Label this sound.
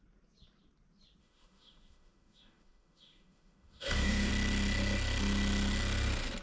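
sewing machine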